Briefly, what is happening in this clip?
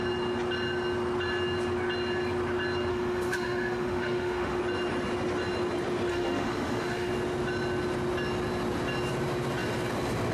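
Tri-Rail commuter train's bilevel passenger coaches rolling past close by: a steady hum with wheel-on-rail rumble.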